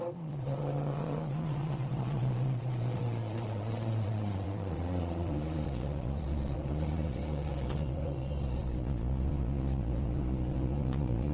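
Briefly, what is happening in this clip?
Engine of a Fiat 126 fitted with a 1,300 cc motor, heard from inside the cabin while driving.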